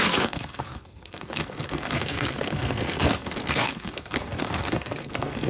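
Paper wrapping crinkling and rustling as a small gift package is unwrapped by hand, loudest in a burst at the start and in two sharp crackles about two and a half and three and a half seconds in.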